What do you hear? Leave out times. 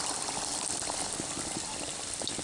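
A besan-battered raw-mango chop sizzling and crackling as it goes into hot vegetable oil in a kadai.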